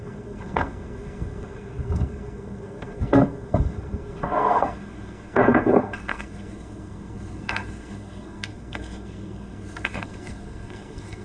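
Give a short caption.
Glass jars clinking and knocking as they are handled.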